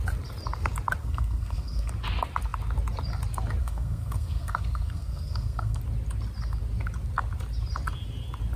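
Baby rhesus macaque picking food from a person's palm and eating it: faint, scattered small clicks and crackles, with a few sharper ones, over a low steady rumble.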